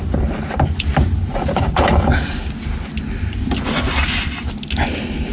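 Small clicks, scrapes and rustles of hands working a wiring-harness connector and its small metal pin terminals, the loudest click about two seconds in, with a few more near the end.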